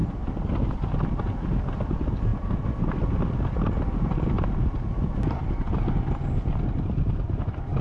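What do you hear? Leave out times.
Tramper all-terrain electric mobility scooter driving over a rough dirt and gravel track: a steady rumble from the tyres on the ground, with many small knocks from the bumps.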